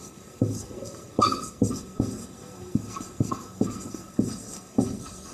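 Marker pen writing on a whiteboard: a string of short, irregular strokes and taps, with a few brief squeaks of the tip on the board.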